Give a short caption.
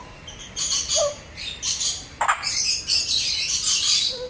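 African grey parrot vocalizing.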